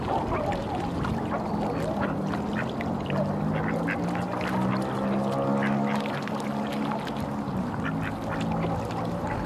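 A flock of waterfowl calling: overlapping drawn-out pitched calls that swell in the middle, over a busy patter of short clicks.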